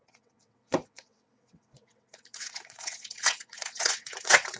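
Trading cards and their foil pack wrapper being handled: a couple of light taps, then from about halfway a crinkling rustle that grows loudest near the end.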